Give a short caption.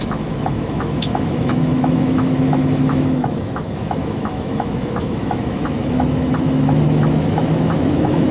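Scania G460 truck's 13-litre inline-six diesel running, heard from inside the cab while driving slowly.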